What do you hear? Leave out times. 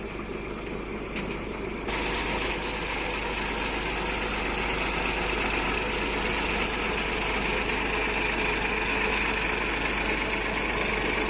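A heavy diesel engine running steadily.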